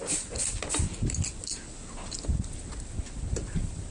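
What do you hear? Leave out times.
Small plastic lamp and plug parts being handled and fitted together on a cloth-covered table: scattered light clicks and taps.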